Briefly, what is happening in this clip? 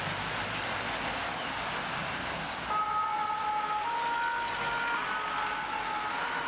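Fire engine pulling away in street traffic with its engine running.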